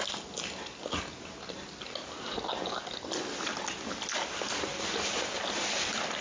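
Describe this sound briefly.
Two people biting into peeled boiled eggs and chewing, close to the microphone, with scattered short mouth clicks throughout.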